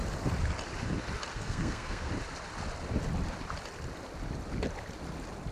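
Rushing river water through a shallow riffle, with kayak paddle strokes splashing and wind buffeting the microphone.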